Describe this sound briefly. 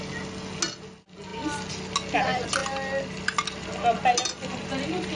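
Chopped capsicum and tomato sizzling in a hot non-stick kadhai as they are stirred with a metal spoon, with sharp clinks and scrapes of the spoon against the plate and pan.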